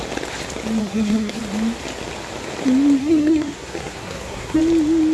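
Steady rain falling on wet pavement and plants. Three times, about a second each, a low wavering tone rises over the rain.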